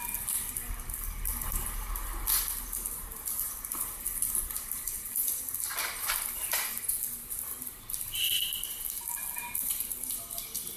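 Homa fire crackling, with irregular clicks and pops and a thicker run of them about two-thirds of the way through, plus a few brief high-pitched chirps.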